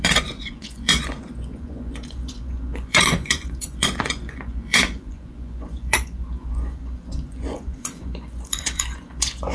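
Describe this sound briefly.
Metal chopsticks clicking and scraping against a plate while picking the flesh off a grilled hairtail's bones: scattered sharp clinks.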